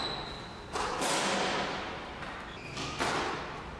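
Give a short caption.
A squash rally.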